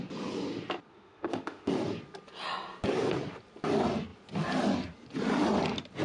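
Drawers of a white drawer unit full of makeup being slid open and shut: a run of sliding swishes about once a second, with sharp clicks and knocks in between.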